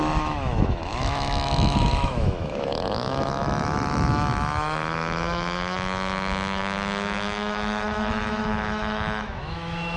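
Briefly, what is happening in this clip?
Small two-stroke gas engine of a 1/5-scale RC truck running hard, its pitch climbing and falling again and again as the truck speeds up, slows and swings past.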